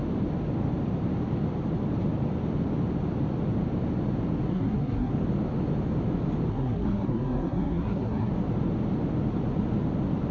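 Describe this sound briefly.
Steady cabin noise inside a Boeing 787-9 airliner in flight: an even low rumble of airflow and the Rolls-Royce Trent 1000 engines, unchanging throughout.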